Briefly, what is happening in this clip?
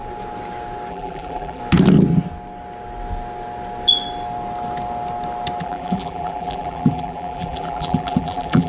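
Hand tools and wiring being handled at a furnace control board: scattered small metallic clicks and rattles of pliers and wire.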